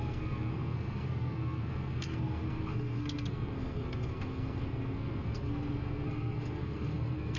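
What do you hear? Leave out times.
Tractor engine running steadily, heard from inside the cab, with a few light clicks along the way.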